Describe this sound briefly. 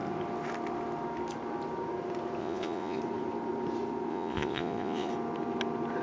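A steady hum of several even tones, with a few faint clicks and taps scattered through it.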